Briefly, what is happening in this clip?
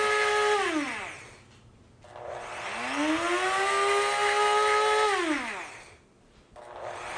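Nutr nut-milk maker's blade motor running its self-clean cycle with water inside.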